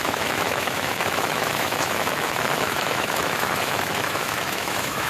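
Steady rain falling: an even hiss made of many fine drop ticks.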